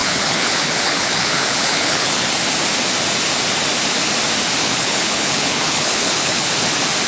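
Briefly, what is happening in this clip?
Waterfall pouring down a rock face into a pool.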